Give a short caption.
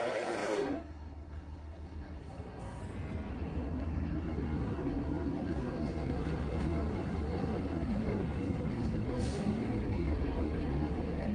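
A freight train passing: the diesel locomotives' deep engine rumble.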